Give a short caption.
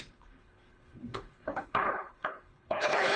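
Kitchen knife cutting cauliflower on a wooden cutting board: irregular knocks of the blade on the board, with a few longer cuts through the stalks.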